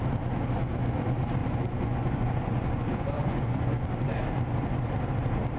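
Riello 40-series oil burner's motor and blower running steadily with a low hum.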